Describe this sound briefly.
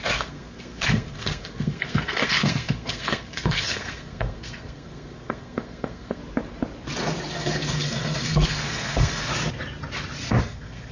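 Clicks and knocks as bell peppers are taken out of their clipped plastic pack.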